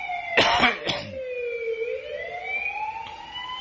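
Emergency vehicle siren wailing, its pitch sliding slowly down and then back up. Someone coughs loudly twice about half a second in.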